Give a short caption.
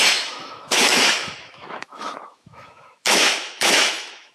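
Semi-automatic pistol fired in fast strings.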